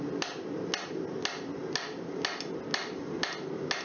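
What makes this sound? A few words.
hammer and anvil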